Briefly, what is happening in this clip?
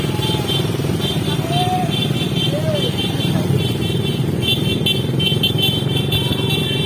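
Motorcycle engine running steadily while riding in a group of motorcycles.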